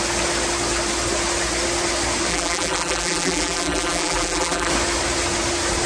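Backyard pool's rock waterfall splashing steadily into the pool, an even rushing hiss with a steady low hum underneath.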